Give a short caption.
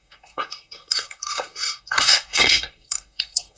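Wooden dice trays being handled and shifted on a paper-covered tabletop: scattered light clicks and rustles.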